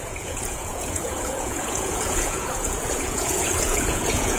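River water flowing, a steady rush of moving current.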